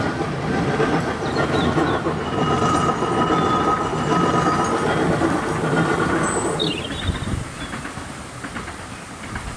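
Coaches of a 15-inch gauge miniature railway train rolling past, wheels rumbling and clattering on the rails with a thin squeal of wheels about three to five seconds in. The sound fades after about seven seconds as the last coach goes by.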